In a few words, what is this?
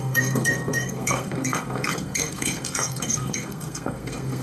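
fork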